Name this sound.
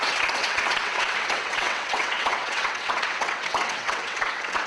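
applause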